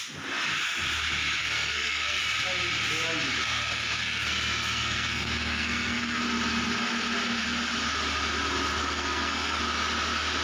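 A steady machine hiss with a low hum under it, starting about half a second in and running evenly, with a short laugh around three and a half seconds in.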